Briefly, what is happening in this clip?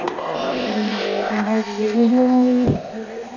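Turbocharged rally car engine revving hard, its pitch climbing and dropping repeatedly through gear changes, with a few sharp cracks.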